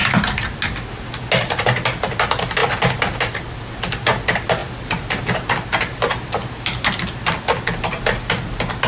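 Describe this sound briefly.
Typing on a Microsoft Wired Keyboard 600, its membrane keys giving quick runs of soft clicks with a few short pauses; a very quiet keyboard.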